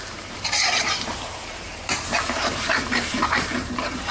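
Metal spoon stirring and scraping an onion, tomato and spice masala around a wok while the oil sizzles steadily underneath, with a sharp clink of spoon on pan about two seconds in.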